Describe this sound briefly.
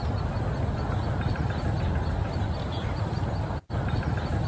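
Steady low rumble of wind buffeting the microphone outdoors, with a faint, rapid, even chirping high in the background.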